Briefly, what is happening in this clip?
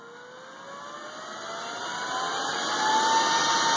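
High-speed Delta server cooling fan spinning up.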